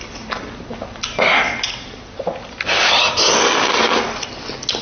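A person eating instant noodles: short clicks and chewing, a brief slurp about one and a half seconds in, then a longer, louder slurp of noodles about three seconds in.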